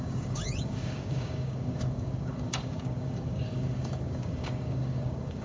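Steady low hum of a supermarket freezer case's refrigeration, with a brief rising squeak about half a second in and a few light ticks.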